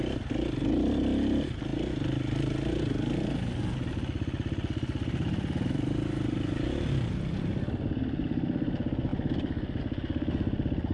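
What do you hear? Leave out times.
KTM EXC-F 250 single-cylinder four-stroke enduro engine, revving up and falling back over and over as the dirt bike is ridden over rocks and steep dirt, with a few short knocks from the bike on the rough ground.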